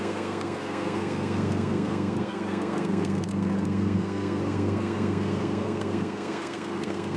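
A fishing trawler's engine running steadily underway, a constant low drone, with wind and the rush of the wake behind it.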